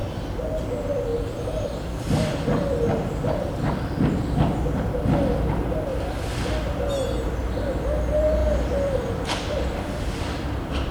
Carrer de Joan Blanques, Barcelona, España - 2020 March 23 BCN Lockdown
Recorded from a window during the Covid-19 lockdown. It's a sunny spring morning with birds singing and some movement of people, even on the face of the lockdown.
Barcelona, Catalunya, España, 24 March, 09:15